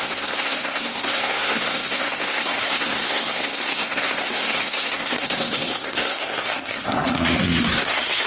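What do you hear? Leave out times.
Small clear plastic bags crinkled rapidly and without pause, held close to the microphone.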